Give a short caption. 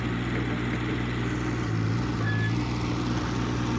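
The diesel engine of a CAT 301.8 mini excavator running steadily, its note stepping up and down as the hydraulics are worked.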